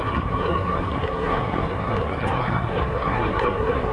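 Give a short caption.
Steady, loud rush of wind on a GoPro Hero 3's microphone from a road bike moving at speed.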